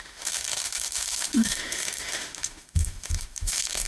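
A snack packet of flavoured crickets being torn open and crinkled by hand: a run of sharp, irregular crackles.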